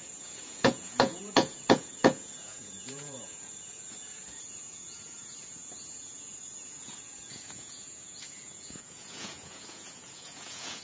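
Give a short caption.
Forest insects droning with a steady high buzz.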